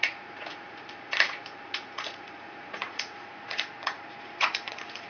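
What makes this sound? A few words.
plastic bottle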